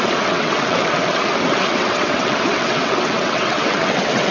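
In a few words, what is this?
stream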